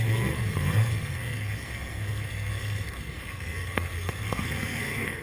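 Off-road 4x4 engine running as a steady low drone, shifting slightly in pitch while the rig works up a steep dirt hill climb; loudest in the first second.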